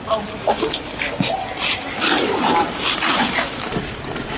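Newborn macaque giving short, faint squeaking cries as its mother handles it, with a few sharp clicks, the loudest a little over two and a half seconds in.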